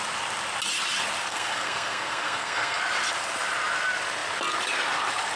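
Chicken legs, mushrooms and onion sizzling in a wok as they are stir-fried with a spatula. The spatula scrapes sharply against the pan twice, about half a second in and again about four and a half seconds in.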